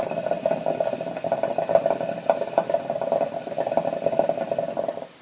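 Mya Petite hookah bubbling in one long pull of about five seconds, a rapid, uneven gurgle of smoke drawn through the water in its base.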